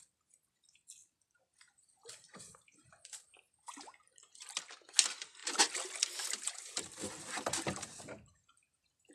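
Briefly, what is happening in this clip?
Water dripping and sloshing off folding mesh net traps as they are hauled up out of the sea over the side of a small wooden outrigger canoe, in short irregular spatters.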